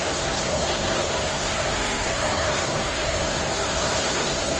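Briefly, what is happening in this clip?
Pressure washer spraying a high-pressure water jet into a thick shag rug: a steady hiss of spray, with an even hum underneath.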